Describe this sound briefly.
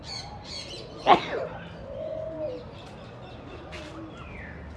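Captive birds in aviaries calling: many short high chirps and tweets, with low cooing calls now and then.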